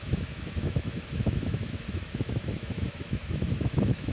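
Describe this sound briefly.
A running fan: a steady, fluttering rush of air noise, deepest in the low end, as the moving air buffets the microphone.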